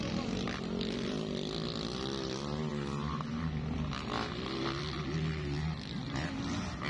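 Several motocross dirt bike engines revving hard while racing over the jumps, their pitch climbing and dropping over and over.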